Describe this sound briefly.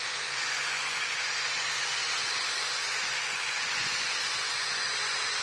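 Electric angle grinder with a sanding pad running steadily as it sands solid jackfruit wood: a constant motor whine over the rasping hiss of the abrasive disc on the wood.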